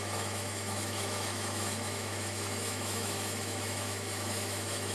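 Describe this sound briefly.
Shimpo RK10 potter's wheel motor running with a steady hum and hiss as the wheel head spins at speed.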